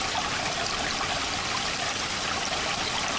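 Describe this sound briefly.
Shallow rocky stream running over stones: a faint, steady rush of water with small splashes and trickles.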